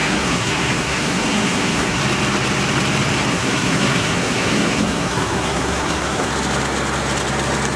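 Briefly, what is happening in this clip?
Tractor engine running steadily under load while driving a rotary tiller through waterlogged paddy mud.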